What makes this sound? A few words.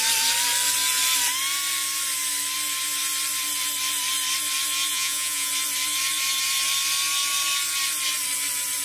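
angle grinder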